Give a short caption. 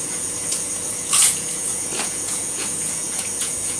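Two people eating with their hands and chewing: irregular soft wet clicks and smacks of mouths and fingers in curry and rice.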